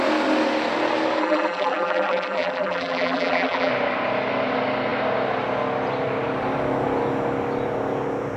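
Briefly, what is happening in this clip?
Two V8 muscle cars at full throttle down a drag strip, a 1971 Chevelle SS454's 454 V8 and a 1969 Cutlass's 350 V8, each note climbing in pitch and dropping back at the upshifts of their three-speed automatics.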